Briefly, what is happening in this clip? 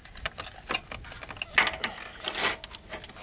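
Irregular metallic clicks and clinks of a ratchet with an extension and spark plug socket being worked as a spark plug is fitted.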